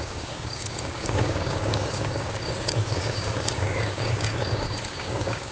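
Crickets chirping in a steady, even rhythm over a low, steady rumble, with a few faint clicks.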